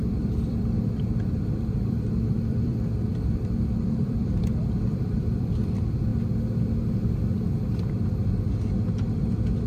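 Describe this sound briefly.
Steady low cabin rumble of an Airbus A330-300 with its Pratt & Whitney PW4000 engines running, with a few faint clicks now and then.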